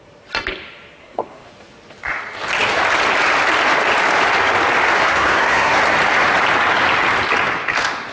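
Snooker cue striking the cue ball off the rest with a sharp click, and a ball-on-ball click about a second later. Then the audience applauds steadily for about five seconds, fading near the end.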